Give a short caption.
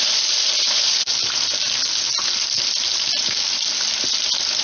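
Batter-coated chicken strips deep-frying in hot oil over medium heat: a steady, even sizzle.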